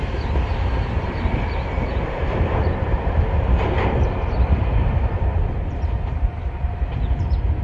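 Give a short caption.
Kanto Railway KiHa 2200-series diesel railcar running on the line.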